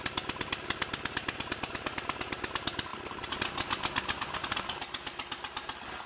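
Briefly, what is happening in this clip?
Standard Monarch garden tractor's single-cylinder air-cooled engine running on a cold start.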